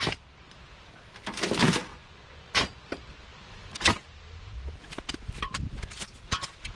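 Steel spade digging into stony soil and tipping shovelfuls of earth into a metal wheelbarrow: a few separate scrapes and thuds a little over a second apart, then a run of small clatters near the end.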